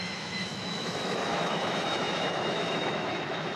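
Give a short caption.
F-16 fighter jet engines during take-off.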